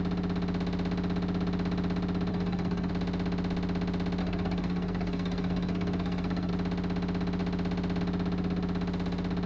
Kalamaja, Tallinn, Estonia - Vibrating window
Kitchen window suddenly started to vibrate by itself..
8 May 2015